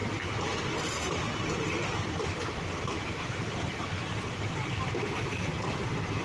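Passenger train of ICF coaches rolling past: a steady low rumble of wheels on the rails, with sharp clacks at uneven intervals as the wheels pass over the track.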